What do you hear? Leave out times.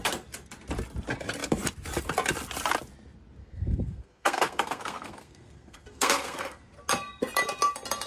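Rummaging through a recycling bin: cardboard boxes and plastic packaging rustling and knocking, with scattered clinks and thuds.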